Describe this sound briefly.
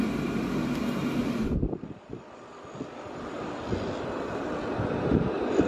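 Alstom Citadis low-floor trams passing by, in several short clips one after another.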